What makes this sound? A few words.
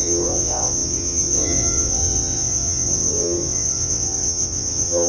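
insects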